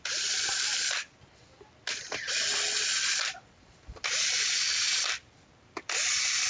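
Cordless drill/driver backing screws out of a tablet's rubber bumper, run in short whirring bursts of about a second each, five in all, each stopping sharply.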